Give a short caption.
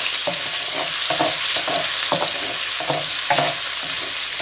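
Garlic-ginger paste sizzling in hot oil in a metal karahi, a steady hiss, while a wooden spatula stirs and scrapes it across the pan bottom in repeated short strokes.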